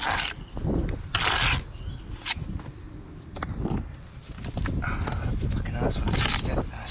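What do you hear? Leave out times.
Brick trowel scraping mortar and knocking against bricks as a course of bricks is laid: many short, irregular scrapes and taps.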